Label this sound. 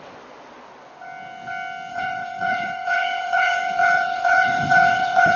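crossing bell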